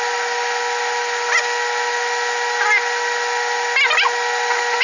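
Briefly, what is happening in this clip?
Enco metal lathe running under power with a steady gear whine of several fixed tones. The cutting tool is hand-fed into a steel bar for a test cut, with brief squeaks now and then.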